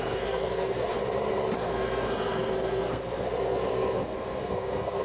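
Dune buggy's Yamaha 650 motorcycle engine running at a steady speed, with no revving.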